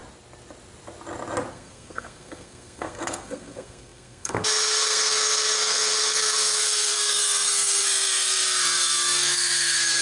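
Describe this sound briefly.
Angle grinder with a cut-off disc cutting through 3/8-inch steel bar: a loud, continuous grinding whose motor whine sags and recovers as the disc bites.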